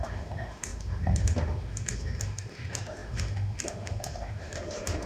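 Budgies nibbling and husking seeding grass: a quick, irregular run of small sharp clicks and crackles from their beaks working the grass stems and seed heads.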